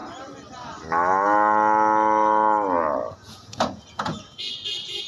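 Cattle mooing: one long, steady call of about two seconds, followed by a few sharp knocks as a bull jumps down from a pickup truck's bed.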